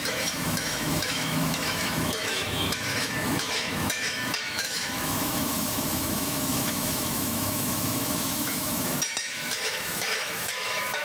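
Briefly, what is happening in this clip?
Steel spatula striking and scraping a large flat iron tava griddle in a rapid, irregular clatter as rice and chopped vegetables are chopped and mixed for tava pulao. A steady hiss of frying runs underneath.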